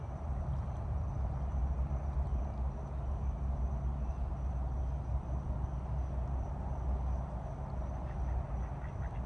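Swamp ambience: a steady low rumble under a thin, steady high insect drone, with a quick run of short bird calls starting near the end.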